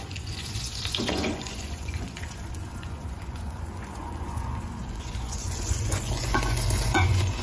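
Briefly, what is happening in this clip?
Battered and crumbed dolphin fish (mahi-mahi) fillets sizzling as they shallow-fry in hot oil in a frying pan. A few sharp metal clicks of tongs against the pan come later on.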